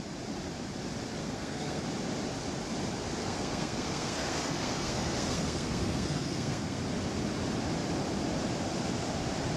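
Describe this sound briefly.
Ocean surf breaking and washing up a sandy beach.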